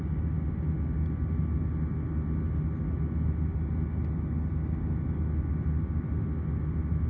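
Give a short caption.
Cabin noise of an Airbus A320-200 climbing after takeoff, heard from a window seat by the wing: a steady drone of the jet engines and rushing air. A few thin, even whining tones sit on top of the low rumble.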